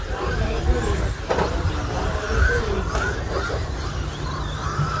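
Electric RC stadium trucks with 13.5-turn brushless motors racing on a dirt track: motor and gear whine glides up and down in pitch as the trucks accelerate and brake, over a steady low rumble, with a sharp knock about one and a half seconds in.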